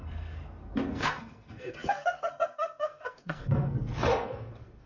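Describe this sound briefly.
People's voices: loud shouts and yelps.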